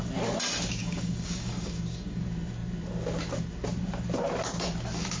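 Ring light set being unpacked by hand: a few short rustling, scraping handling noises, the loudest about half a second in and again about four and a half seconds in, over a steady low hum.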